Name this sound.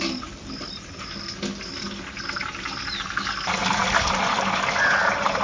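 pouring liquid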